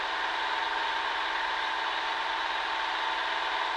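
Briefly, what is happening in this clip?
Cessna 140A's four-cylinder piston engine and propeller running steadily, heard from inside the cockpit as an even drone with a strong steady tone in it.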